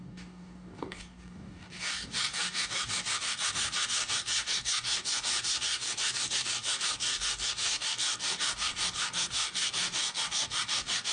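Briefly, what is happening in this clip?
Sandpaper on a hand sanding block rubbing along the wooden edge of a half-hull boat model in quick, even back-and-forth strokes.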